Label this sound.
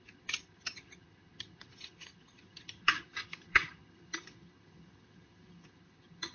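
slime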